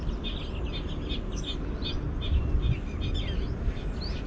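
Small birds chirping and calling: many short high chirps and quick up-and-down notes, scattered and overlapping, over a steady low rumble.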